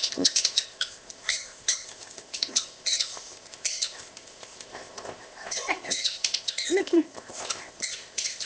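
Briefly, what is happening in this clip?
Small Yorkie-mix dog handling and chewing a tennis ball on a hardwood floor and dog bed: irregular quick clicks and taps from claws, teeth and ball, coming in flurries.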